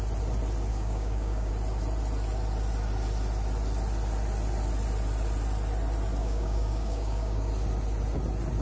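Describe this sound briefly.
Small transport boat's engine running steadily, a loud low hum with a steady drone above it.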